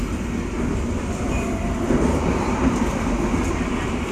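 Steady low rumble and running noise of a moving passenger train, heard from inside the coach.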